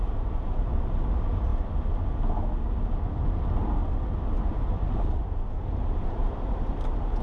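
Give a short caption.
Steady road and engine noise inside a Honda Accord's cabin at highway speed: a continuous deep rumble of tyres on pavement, with one brief lull late on.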